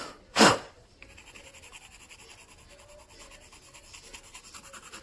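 A short, loud burst of breath about half a second in, then a Faber-Castell white coloured pencil scratching softly over tempera-painted card in quick, short strokes.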